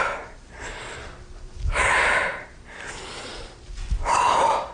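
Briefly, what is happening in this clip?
Heavy, rhythmic breathing of a woman straining through a set of dumbbell squats.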